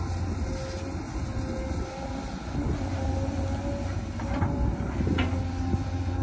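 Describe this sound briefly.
Diesel engine of a hydraulic excavator running steadily under working load while digging wet soil, with a deep hum and tones that shift a little as it works.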